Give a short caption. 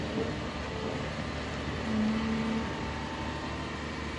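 Wheel loader's diesel engine running steadily while it pushes a dozer blade through gravel.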